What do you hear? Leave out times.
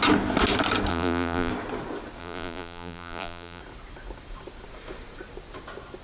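Antonio Merloni EBD Classic 1000 washing machine in a vinegar descaling wash.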